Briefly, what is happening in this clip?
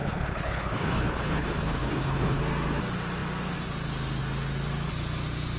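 Wood-Mizer LT35 bandsaw mill running steadily under load as its band blade saws lengthwise through a log.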